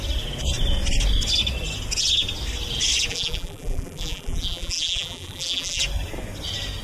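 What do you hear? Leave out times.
Male house sparrow chirping.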